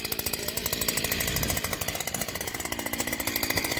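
Two-stroke petrol engine of a Messer JH-70 post driver running as it warms up after a choked cold start, with a fast, even rattle of firing pulses; its pitch sags and recovers once in the middle.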